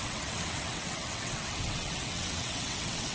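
Heavy thunderstorm downpour: a steady, dense hiss of rain with a deep rumble underneath.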